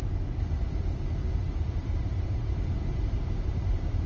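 Steady low road rumble inside a Tesla's cabin, cruising at about 80 km/h.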